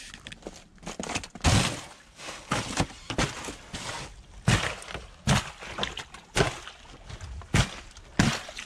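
A boot stomping again and again on a sheet of thin ice over a frozen puddle, cracking and breaking it. The sharp cracks and thuds come about one or two a second, the loudest about one and a half seconds in.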